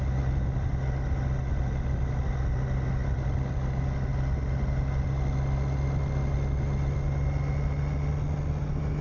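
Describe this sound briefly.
Motorcycle engine running while riding.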